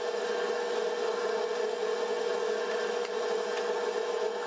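Steady whir of a fume hood's exhaust fan, with a couple of light clicks about three seconds in.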